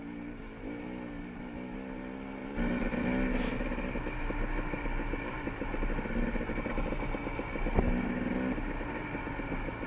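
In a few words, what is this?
dirt bike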